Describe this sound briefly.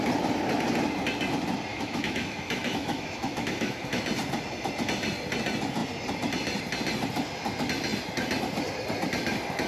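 Passenger train hauled by two EP2K electric locomotives passing close by.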